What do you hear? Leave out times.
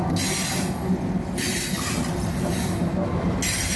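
Freight train passing close by.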